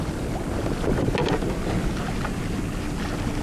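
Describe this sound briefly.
Steady wind and water noise around a kayak on open water.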